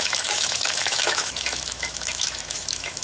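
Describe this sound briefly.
Batter-coated mussels deep-frying in 175 °C oil in an electric deep fryer, sizzling with many small crackling pops.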